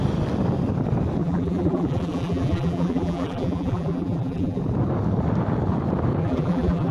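Strong wind buffeting the microphone, a steady low rumble, over small waves breaking and washing up a sandy shore.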